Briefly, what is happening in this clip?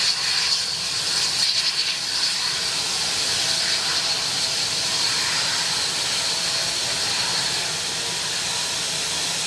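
Boeing 777-200ER's twin jet engines running steadily while the airliner taxis.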